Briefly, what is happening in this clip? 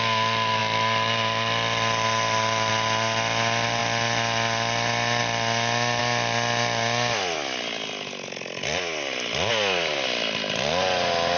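Two-stroke petrol chainsaw ripping a log lengthwise, the engine running at high revs under load.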